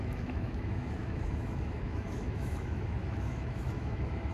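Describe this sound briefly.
Steady low rumble of outdoor city ambience.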